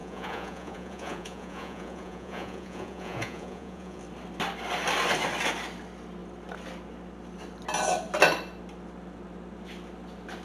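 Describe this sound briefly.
Water at a rolling boil in a lidded stainless steel saucepan, with the eggs knocking and clinking against the pan.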